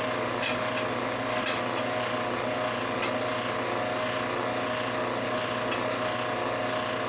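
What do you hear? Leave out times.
Floor drill press motor running steadily while holes are drilled in a steel sprocket blank.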